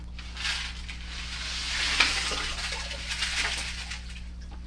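Rinsed aquarium gravel poured into a water-filled glass tank: a hissing rush of gravel splashing in and sinking through the water, with a few clicks, starting about half a second in and fading out near four seconds.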